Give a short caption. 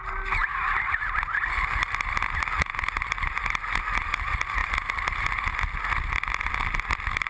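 Hobbyking Turnigy 1/10 brushless RC buggy driving over snow, heard on board the car: a steady, even mix of motor and drivetrain whine with tyres churning through snow.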